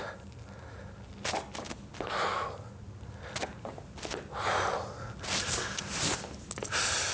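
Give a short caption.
Footsteps landing on a gym floor during quick alternating lunges while carrying a barbell, with breathy exhales between steps, over a steady low hum.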